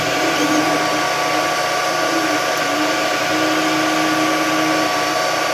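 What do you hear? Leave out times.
Creality Ender 3 V2 3D printer printing at a set speed of 300: its fans hum steadily with a hiss, while the stepper motors whine in short tones that keep jumping in pitch as the print head and bed change direction and speed.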